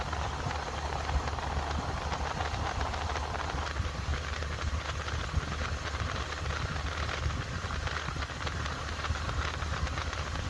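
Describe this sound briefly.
Motorcycle running at steady cruising speed, its engine hum mixed with a steady rush of wind over the microphone.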